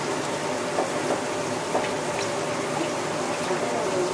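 Wet squelching and swishing of rubber-gloved hands kneading a thick red chili-pepper seasoning paste in a large steel bowl, with a few faint clicks over a steady watery hiss.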